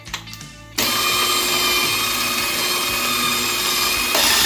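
Electric hand mixer with spiral dough hooks switching on about a second in and running steadily as it beats a stiff challah dough in a steel bowl, with a click near the end after which it runs slightly louder.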